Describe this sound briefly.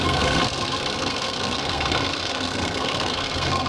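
Tyre strip cutting machine running, its rotary cutter discs slicing a tyre sidewall into strips as it is turned through: a steady noise with a faint steady whine.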